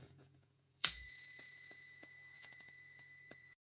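A small bell struck once, about half a second in, giving a clear, high ring that fades over a few seconds and then cuts off abruptly. It marks the start of a pause for silent sitting meditation.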